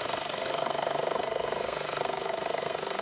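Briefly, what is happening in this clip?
Proxxon PD 250/e mini lathe running while a boring bar cuts inside a spinning steel tube. The machining noise starts abruptly just after the opening and grows louder.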